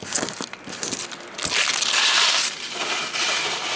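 Trading-card packaging being handled on a table: crinkling and rustling with small clicks, and a louder burst of crinkling about one and a half seconds in.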